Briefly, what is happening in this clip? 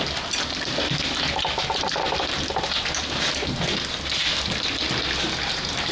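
Litter of four-week-old Gordon setter puppies lapping and smacking at wet food: many small, irregular wet clicks and slurps.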